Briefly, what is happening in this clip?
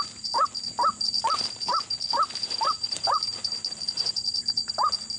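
White-breasted waterhen call played as a lure.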